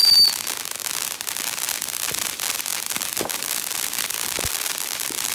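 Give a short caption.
Ground firework fountain spraying sparks: a continuous loud hiss with scattered crackling pops.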